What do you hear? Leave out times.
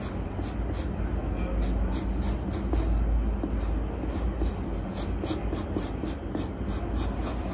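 Graphite pencil scratching on paper in many short, quick strokes as a drawing's outline is gone over and darkened.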